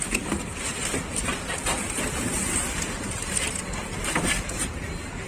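Cardboard box and MDF panel being handled: scattered scrapes and light knocks as the panel is gripped and lifted out of the box, over a steady background noise.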